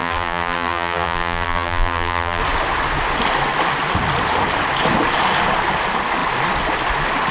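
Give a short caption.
Hollow knocks and thumps of gear and a paddle against a canoe hull, with small birds chirping in short repeated phrases.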